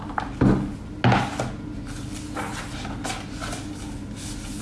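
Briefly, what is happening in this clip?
A magazine being put down on a table and opened.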